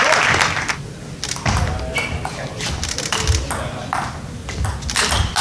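Table tennis rally: the ball clicking sharply off the bats and the table about every half second. Crowd noise dies away in the first second.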